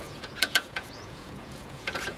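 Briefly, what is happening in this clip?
Bajaj Platina Comfortec kick-start being kicked over and over, its mechanism giving a short cluster of sharp metallic ratchet clicks with each kick while the engine does not catch. The kick-start slips, turning freely without grip, which the mechanic traced to worn clutch plates.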